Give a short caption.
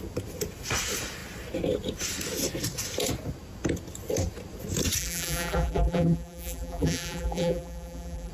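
Steel lock pick and tension tool working in a Winkhaus five-pin brass euro cylinder: irregular sharp metallic clicks and knocks, with stretches of scraping as the pick moves in the keyway.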